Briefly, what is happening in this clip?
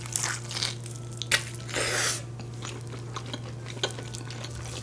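Close-miked eating: slurping stir-fried ramen noodles and chewing, with many wet mouth clicks and smacks and a few louder slurps, over a steady low hum.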